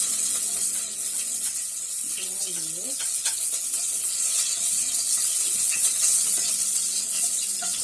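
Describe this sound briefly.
Chopped garlic dropped into hot cooking oil in a stainless steel pot: the sizzle starts suddenly and goes on steadily as the garlic is stirred.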